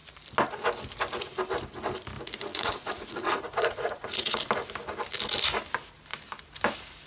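Adhesive Velcro tape being peeled and pressed onto a 3D-printed plastic dock by hand: rustling, scraping and small clicks, with three brief louder rasps from about two and a half seconds in.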